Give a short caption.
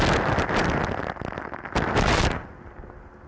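A steady engine drone with a low hum.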